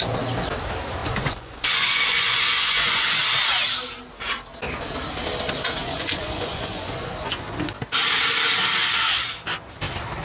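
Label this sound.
drill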